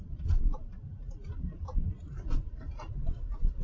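Low rumble of a moving vehicle on a road, with frequent irregular clicks and knocks over it.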